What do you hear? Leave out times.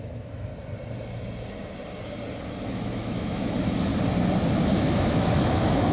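Class 47 diesel locomotive 47739 with its Sulzer V12 engine.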